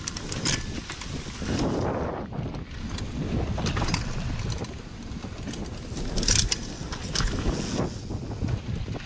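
Mountain bike descending a dirt singletrack at speed: wind buffeting the microphone over the rumble of knobby tyres on dirt, with frequent sharp clicks and knocks as the bike rattles over bumps.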